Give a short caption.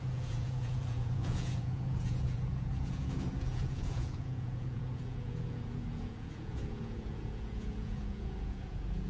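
Diesel bus engine and road rumble heard from inside the moving bus, the engine note slowly rising and falling as it changes speed.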